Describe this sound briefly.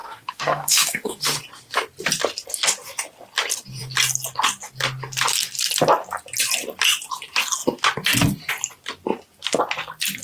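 Close-miked mukbang eating sounds: soft, wet chewing and lip smacking of baked sea bass and rice, with many irregular clicks. Short, low closed-mouth hums come and go throughout.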